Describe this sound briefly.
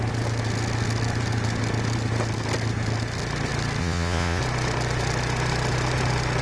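Off-road vehicle engine running steadily while driving on a gravel road, with tyres crunching over the gravel.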